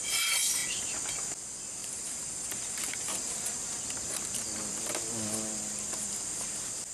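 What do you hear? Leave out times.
Steady high-pitched insect chorus, with scattered light clicks and a brief rustle from split bamboo strips being handled and woven.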